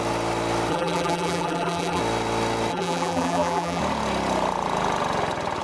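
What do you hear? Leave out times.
Lawn-Boy two-stroke mower engine running on a freshly adjusted air vane governor.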